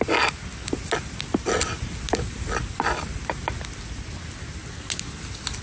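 Large knife chopping red pepper on a round wooden log-slice board: irregular sharp knocks of the blade hitting the wood, about ten of them. A log campfire is burning next to the board, and some of the thinner, sharper clicks may be it crackling.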